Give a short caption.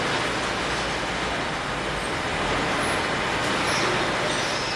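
Steady din of a machine shop: metalworking machine tools such as lathes and drill presses running together.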